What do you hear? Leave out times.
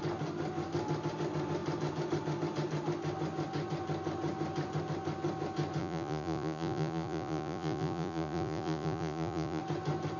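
CNY E900 computerized embroidery machine stitching a test design: a steady, rapid needle rhythm over the hum of its motor.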